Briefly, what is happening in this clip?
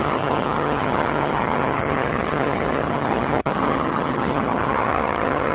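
Steady road noise of a car driving at speed: tyre roar on asphalt mixed with wind rush.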